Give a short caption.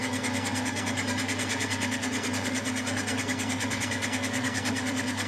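Milling machine running steadily while a 60-degree dovetail cutter cuts the bedways of a model lathe bed under a slow, even feed: a constant mechanical hum with no change in pitch or level.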